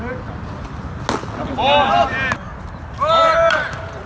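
A baseball bat strikes a pitched ball about a second in with a single sharp crack. Shouting voices follow, and there is another sharp knock near the end.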